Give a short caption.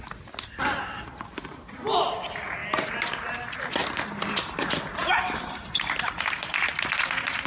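Tennis balls struck by rackets during doubles rallies: sharp, separate pops.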